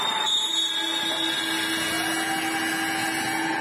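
Several long, steady horn tones at different pitches sounding together and overlapping, over crowd noise in a large sports hall.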